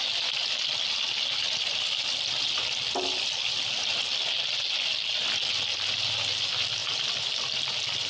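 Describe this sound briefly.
Marinated fish pieces frying in hot oil in a frying pan, a steady high sizzle.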